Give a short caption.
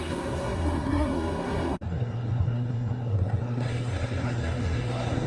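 A steady low mechanical hum under a haze of noise.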